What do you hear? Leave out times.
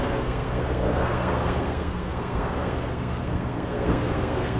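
A large engine droning steadily in a low hum, mixed with wind buffeting the microphone.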